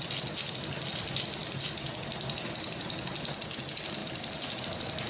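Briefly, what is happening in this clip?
Two live-steam Gauge 1 Aster BR 86 tank locomotives working a train together, with a steady hiss of steam exhaust.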